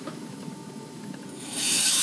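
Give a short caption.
A run of sharp plastic clicks as the canopy of a WLtoys V222 toy quadcopter is fitted over its circuit board.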